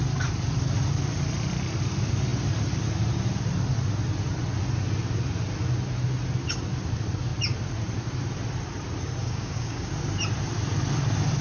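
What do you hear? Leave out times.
Steady low outdoor rumble like distant road traffic.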